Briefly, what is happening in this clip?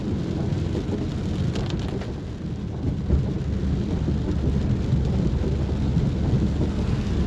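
Heavy rain falling on a car's windshield and roof, heard from inside the car, with a steady low hum underneath.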